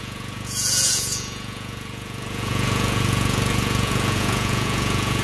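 Small engine running a saw-blade mower deck. There is a short hiss at the start and another about half a second in as a wooden block is pushed against a spinning saw blade. About two and a half seconds in, the engine is throttled up and runs louder and steadier with the blades turning.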